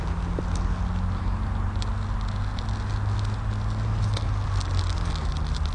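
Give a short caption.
Steady low engine drone from an unseen vehicle or machine.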